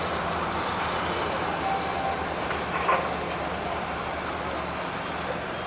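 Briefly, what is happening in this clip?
Steady drone of vehicles and machinery on an airport apron, with a low hum underneath.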